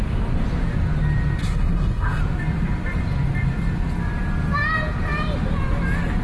Sitting in the park, Traffic Sound, child's voice
Binaural recordings
Neihu District, Taipei City, Taiwan, 15 March 2014